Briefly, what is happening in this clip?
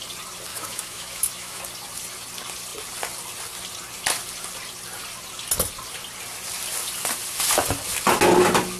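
Plastic bubble wrap and packing crinkling and rustling as packed items are lifted out of a cardboard box.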